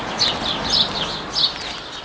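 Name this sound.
bird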